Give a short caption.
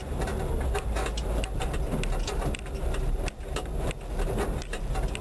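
A car driving over a rough grass and dirt track, heard from inside the cabin: a steady low engine and tyre rumble with frequent knocks and rattles from the bumpy ground.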